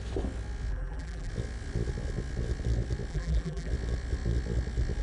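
Permanent makeup machine running at its lowest speed, a steady low buzz, as its needle is swept quickly across practice skin.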